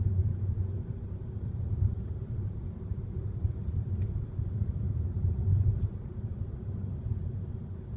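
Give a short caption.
Low, steady rumble of a car driving, heard from inside the cabin: road and engine noise.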